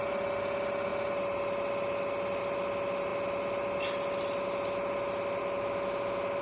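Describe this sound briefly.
Common rail injector test bench running.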